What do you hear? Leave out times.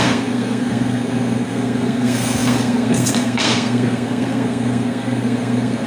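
Hand staple gun firing staples through upholstery fabric into a chair seat.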